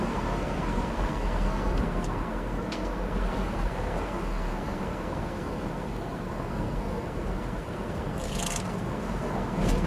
We do it every day until it seems we can do it in our sleep. Yet propelling 3,200 lbs of steel down the road at 60 mph is hardly something you'd want the people around you to be doing in their sleep.
Of all the soundscapes I've made, this one is a bit of a cheat. I found that a single commute on an average day is very, very boring (and thank goodness for that). The vast majority of cars on the road today are remarkably quiet and nondescript. It is the rare dumptruck or Harley that is even distinguishable, and they're usually hurtling past you in the next lane rather than waiting patiently to be recorded. So this soundscape was assembled from several trips, with windows up and windows down, on the highways and byways, morning and evening commutes. Several hours of raw tape was edited down to just 27 minutes of "highlights."
And I still didn't capture a single good crash.
Major elements:
* Getting into my truck (Mazda B-2200, 1989, red)
* Opening the garage door
13 September 1999, ~07:00